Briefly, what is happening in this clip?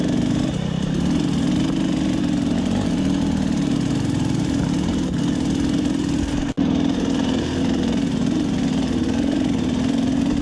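Dirt bike engine, a KTM 300 two-stroke, running at low to moderate revs on a slow trail ride. The throttle is worked on and off, so the pitch keeps wavering.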